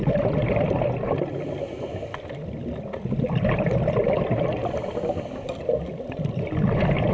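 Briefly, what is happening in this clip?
Underwater scuba breathing.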